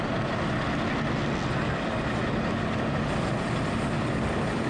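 Steady city street traffic noise: an Alstom Citadis light-rail tram pulling away from a stop, with a double-decker bus's engine running close by.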